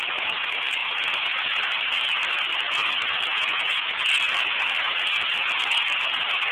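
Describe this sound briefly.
Hailstorm: hail and heavy rain pelting the pavement and buildings in a loud, steady hiss.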